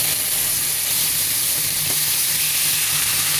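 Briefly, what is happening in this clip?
Marinated chicken drumsticks sizzling in hot oil in a nonstick frying pan as more pieces are laid in, a steady frying hiss with a few faint ticks.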